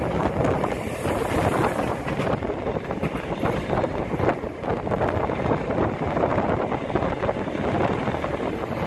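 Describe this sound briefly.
Steady running noise of a moving passenger train, an even rumble and rush of wheels on rails and passing air, heard from inside the carriage.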